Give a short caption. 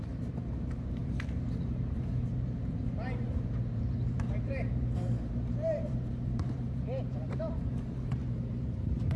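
A basketball bouncing now and then on a hard outdoor court, with players' voices calling out across the court over a steady low hum.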